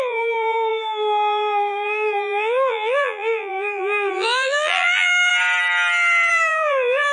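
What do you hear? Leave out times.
A husky howling in long, drawn-out calls.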